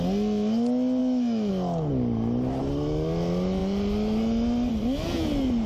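Sport motorcycle engine pulling hard and easing off in waves at riding speed: the pitch climbs and drops once, climbs slowly again, jumps sharply just after four and a half seconds in, then falls away near the end, over steady wind and road noise.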